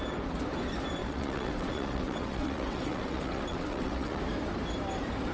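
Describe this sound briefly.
Class 749/751 'Zamračená' diesel locomotive's engine running steadily, a loud constant rumble, with a faint high squeal coming and going.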